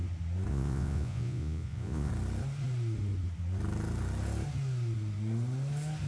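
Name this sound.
car engine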